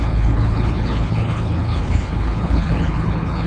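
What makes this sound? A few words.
bird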